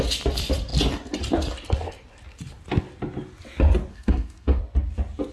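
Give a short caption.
Irregular taps, scuffs and knocks on a laminate floor as a miniature schnauzer plays with a spiky rubber ball.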